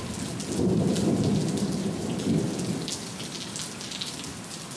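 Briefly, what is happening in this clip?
Thunder rumbling over steady heavy rain.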